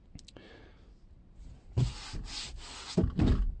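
Rubbing, brushing noise for about two seconds in the second half, with a couple of dull thumps near the end. A few faint clicks come earlier.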